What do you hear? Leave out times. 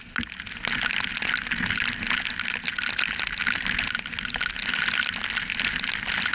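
Heavy rain and riding wind on a motorcycle-mounted GoPro: a dense, steady hiss crackling with raindrops striking the camera.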